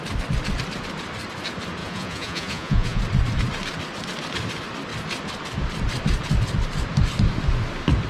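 Seasoning shaker rattling as seasoning is shaken onto a raw beef patty: a fast, irregular run of small clicks that thins out near the end, with a few dull low thumps from handling the patty on the board.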